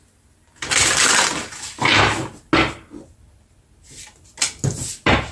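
A deck of tarot cards being shuffled and squared by hand on a table: a few short rustling, slapping bursts of card noise with sharp taps, starting about half a second in and loudest about one and a half seconds in.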